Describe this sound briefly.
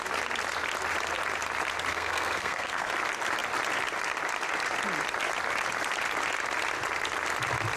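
An audience applauding steadily, many people clapping at once with no break.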